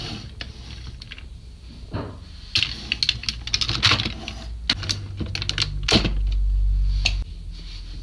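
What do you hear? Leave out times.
Hard plastic toy-robot parts clicking, snapping and rattling as limb pieces are pulled off and pushed onto the joints of combining DX robot toys, in many sharp irregular clicks.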